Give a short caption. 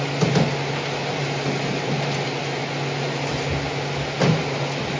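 Box-style food dehydrator's fan running with a steady hum.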